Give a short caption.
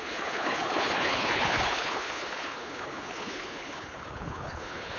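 Ocean surf: waves rushing in and drawing back.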